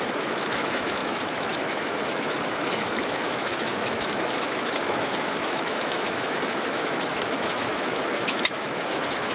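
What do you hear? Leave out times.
Spicy webfoot octopus and beef large intestine sizzling in a pan over a gas burner: a steady, dense crackle.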